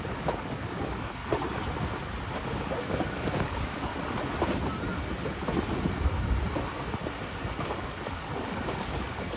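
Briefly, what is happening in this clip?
Passenger train running along the track, heard from beside an open window or door of a coach: a steady rumble with repeated clicks of the wheels over rail joints.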